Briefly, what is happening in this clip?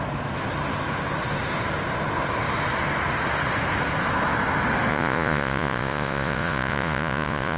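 Twin turbofan engines of an Embraer E190 regional jet running at low power as it taxis past: a steady jet rush with a faint high whine.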